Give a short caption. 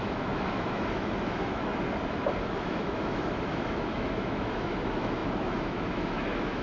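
Steady noise of airliner jet engines running at low power.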